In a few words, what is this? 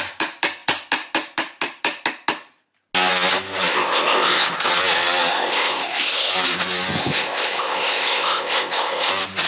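power tool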